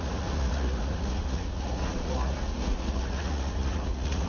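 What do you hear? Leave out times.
Steady low rumble of a moving road vehicle's engine and tyres, heard from inside the cabin.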